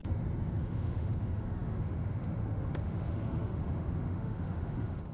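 Steady low rumble of a moving road vehicle, starting abruptly about a third of half a second in and cutting off just before the end, with a single faint click about two and a half seconds in.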